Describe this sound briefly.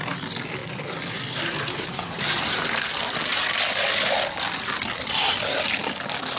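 A Hot Wheels Jack Hammer diecast car rolling down a long plastic gravity track, its wheels giving a continuous rushing hum. The hum swells and fades several times as the car runs, with a few sharp clicks along the way.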